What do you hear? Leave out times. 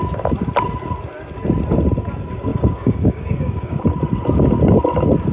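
Wind buffeting the microphone of a handheld phone, an irregular gusty low rumble with a few sharp clicks. A faint steady high tone runs through it.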